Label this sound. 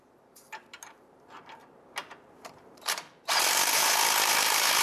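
impact wrench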